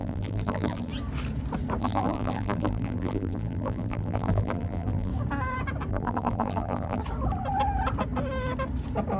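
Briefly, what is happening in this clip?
A flock of Asil chickens clucking while they feed, over a scatter of short sharp clicks from beaks pecking corn kernels off the ground.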